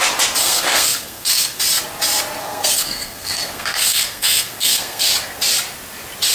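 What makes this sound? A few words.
spray can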